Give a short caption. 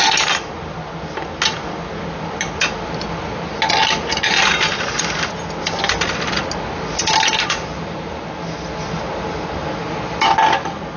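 Steel and friction plates of a Powerglide transmission's reverse clutch pack clinking and rattling against each other and the case as they are fitted in by hand: a run of irregular metallic clinks with short pauses between them.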